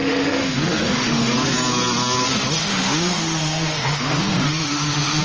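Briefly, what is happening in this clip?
Racing ATV (quad) engines revving hard, their pitch climbing and falling again and again as they accelerate and back off through the turns. At times more than one engine is heard at once.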